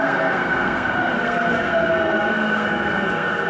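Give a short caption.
Heard from inside a JR East E233-series electric train as it slows to a stop.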